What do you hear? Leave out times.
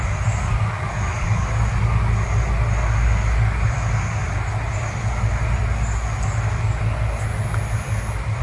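Outdoor ambience dominated by a steady low rumble of wind or handling noise on the microphone, with faint bird calls in the background.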